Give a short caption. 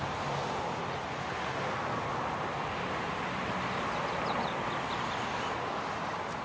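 Steady outdoor street-traffic noise.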